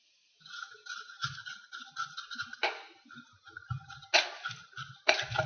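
White plastic rice paddle stirring and scraping seasoned rice around a glass bowl, with a few sharper strokes against the glass.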